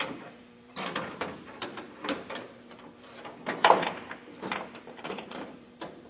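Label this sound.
wrench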